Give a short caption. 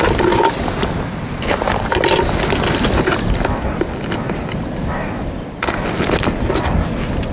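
Pebbles and stones crunching and clattering underfoot and under hand on a stony shore, in several short irregular bursts.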